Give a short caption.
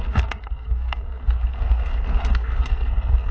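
Mountain bike rolling down a rocky trail, picked up by a camera mounted on the bike or rider: a steady low wind rumble on the microphone, with frequent sharp clicks and rattles as the tyres strike stones and the bike knocks over the rough ground.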